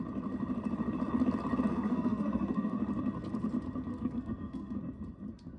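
Pulley assembly from a Wells-Index 847 milling machine spun by hand, whirring steadily on its bearings, which are due for replacement. The whir fades toward the end as the pulley slows.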